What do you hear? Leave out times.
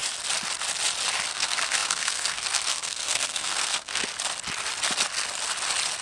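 Disposable plastic gloves crinkling as hands toss raw chicken drumsticks through a steel tray of flour: a continuous crinkly rustle dotted with many small crackles.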